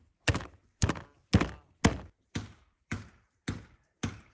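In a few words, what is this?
chopping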